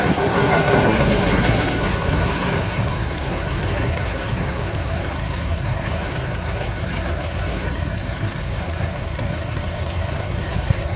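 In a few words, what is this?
train and car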